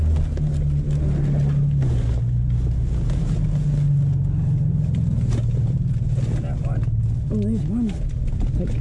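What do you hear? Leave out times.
Plastic garbage bags and loose rubbish rustling and crackling as they are moved about inside a dumpster, over a steady low rumble.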